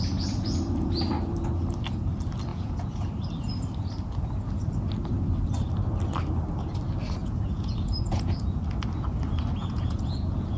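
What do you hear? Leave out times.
A cat chewing food, with scattered sharp clicks of its bites over a steady low background noise.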